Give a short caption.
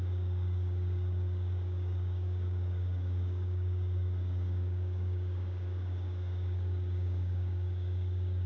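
Cabin drone of a DHC-8-Q400's turboprop engines and propellers during the climb, heard from a window seat beside the propeller.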